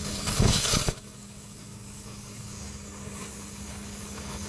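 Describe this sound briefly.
Gas welding torch hissing steadily while it welds a motorcycle silencer's mounting bracket.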